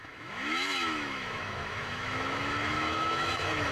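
Suzuki GS500's air-cooled parallel-twin engine under way: the revs rise and fall about a second in, then climb steadily in pitch for about two seconds and drop off near the end.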